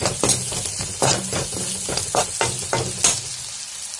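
Metal perforated spatula scraping and knocking against a kadai as onions and ground spices fry in hot oil, with a steady sizzle underneath. The strokes come a few times a second, the loudest about three seconds in, and they ease off near the end.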